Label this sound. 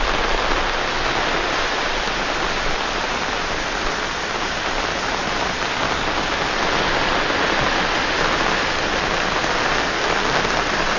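rain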